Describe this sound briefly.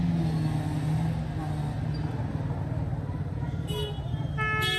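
Busy market-street traffic: a steady rumble of engines and people's voices, with vehicle horns honking.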